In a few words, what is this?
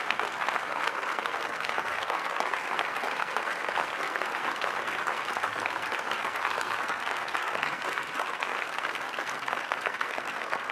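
applause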